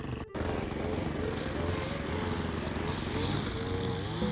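Small gas engines running: a string trimmer cutting tall grass, its engine pitch rising and falling as the throttle is worked, with a push mower running behind it. The sound breaks off briefly under half a second in and then resumes.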